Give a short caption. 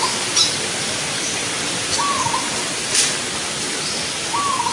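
Forest birds calling.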